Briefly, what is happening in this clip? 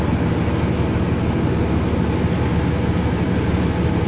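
Cabin sound of a KiHa 40 series diesel railcar.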